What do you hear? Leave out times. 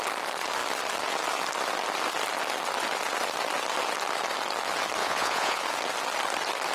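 Heavy rain falling on a wet city street.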